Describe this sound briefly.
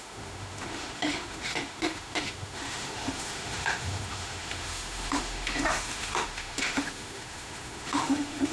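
Potatoes, peas and red carrots sizzling in oil in a kadhai, with a steel ladle stirring them.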